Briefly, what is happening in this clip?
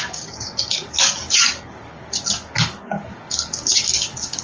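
Trading cards and their packaging being handled.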